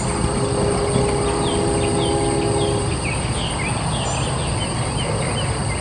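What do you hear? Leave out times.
Insects chirping in a steady high-pitched drone.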